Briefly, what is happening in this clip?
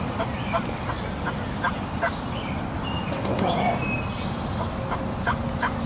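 Series of turkey yelps.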